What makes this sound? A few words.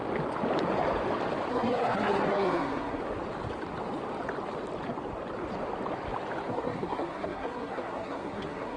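water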